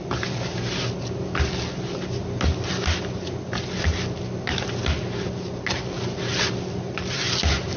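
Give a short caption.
Hands punching down and folding risen yeast dough in a plastic bowl.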